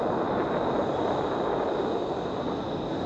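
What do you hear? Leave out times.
Jet roar from a USAF F-35A Lightning II's single F135 afterburning turbofan as the fighter flies display maneuvers overhead. The loud, continuous roar swells and dips a little.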